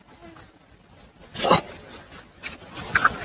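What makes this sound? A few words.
cricket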